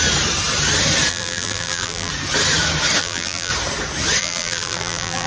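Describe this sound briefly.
Power drill spinning a paint-mixer paddle through cow manure and water in a bucket.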